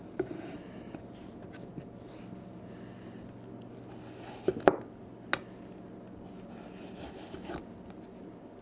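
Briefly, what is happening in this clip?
Japanese kitchen knife slicing carrot pieces on a wooden cutting board: about ten sharp knocks at irregular intervals as the blade meets the board.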